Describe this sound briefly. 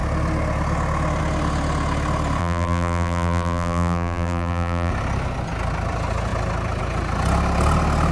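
JCB 3DX backhoe loader's diesel engine running as the machine is driven and its loader worked.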